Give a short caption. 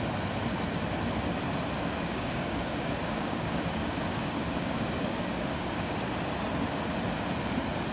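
Waterfall pouring over a sandstone ledge into a shallow pool: a steady, even rush of falling water.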